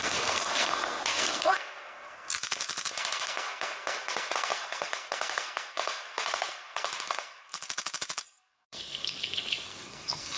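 Belt-fed machine gun firing blanks in repeated short bursts of rapid shots, with rifle shots around it. Near the end the firing gives way to birds chirping and one more shot.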